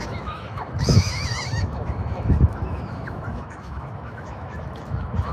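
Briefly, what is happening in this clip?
Canada geese and mallards calling in a flock, with scattered honks and quacks.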